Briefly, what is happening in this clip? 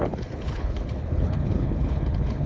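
Steady low rumble of a vehicle driving on a rough road, heard from inside, with wind noise on the microphone.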